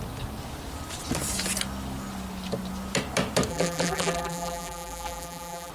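Six quick, sharp metallic clicks in about a second from the rotary hook assembly of a Singer 306 sewing machine being worked by hand while its end shake is adjusted, after a brief rustle of handling.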